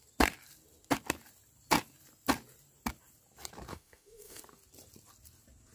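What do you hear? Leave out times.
A hoe chopping into burnt, stubbly soil.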